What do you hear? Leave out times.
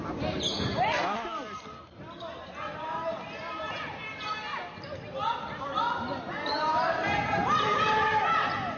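Basketball game in a large gym: a ball bouncing on the hardwood floor with players and spectators calling out, echoing in the hall.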